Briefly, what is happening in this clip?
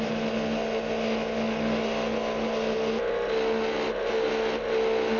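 Electric motor running a wire brush wheel, with cast-iron and steel parts of an antique hand-cranked grinder pressed against it to scrub them clean. A steady motor hum sits under a scratchy hiss of wire on metal, and the hum wavers as parts are pressed on and moved about.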